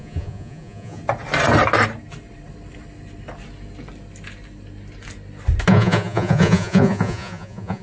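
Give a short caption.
Oven door being opened and metal baking trays on the oven racks being handled, clattering in several short bursts of knocks and scrapes.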